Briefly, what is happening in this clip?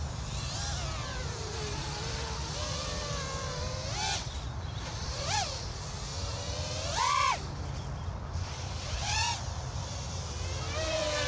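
Small 3-inch FPV quadcopter on 3S, with 1105 6000kv brushless motors and Gemfan 3025 props, whining as it flies acro passes; the pitch rises and falls with throttle and as it sweeps past.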